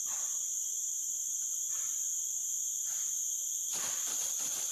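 Steady, high-pitched chorus of tropical forest insects buzzing in several layered pitches, with a few soft rustles and a short patch of rustling noise about three and a half seconds in.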